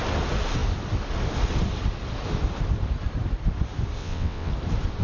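Wind buffeting the microphone in irregular gusts over a steady rush of choppy water, heard from the deck of a moving boat.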